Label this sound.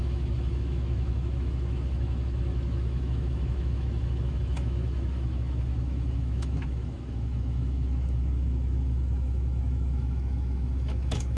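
combine harvester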